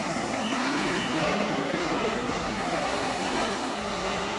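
Loud, steady jet noise from an Airbus A320-family airliner on landing approach, with a faint falling whine near the end as it touches down.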